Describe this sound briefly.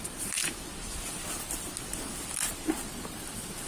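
Green husks being torn off fresh ears of corn by hand.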